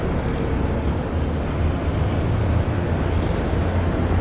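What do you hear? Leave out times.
Steady low background rumble with a faint low hum, even in level throughout.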